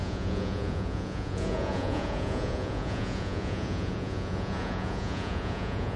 Big hall ambience - some voices, coughing, and keys opening a door